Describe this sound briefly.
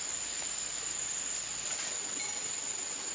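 Insects chirring outdoors: a steady, unbroken high-pitched drone.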